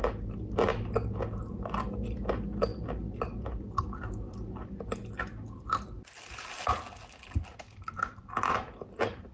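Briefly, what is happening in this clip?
Chalk being bitten and chewed close to the microphone.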